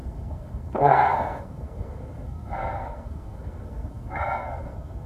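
A man breathing hard: three heavy, gasping breaths about a second and a half apart.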